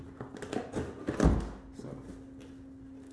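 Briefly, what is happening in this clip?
A cardboard shipping box handled and opened by hand: tapping and scraping of the box and its flaps.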